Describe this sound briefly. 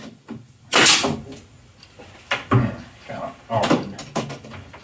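Pneumatic quarter-inch crown stapler firing staples into a wooden beehive box.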